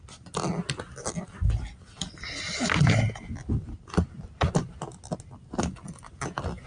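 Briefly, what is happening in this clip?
Plastic and metal parts of a Hasbro Beyblade Burst top (Horusood) being pressed and twisted together by hand.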